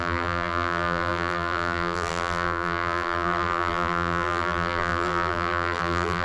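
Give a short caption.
Steady city street traffic noise from passing cars and taxis.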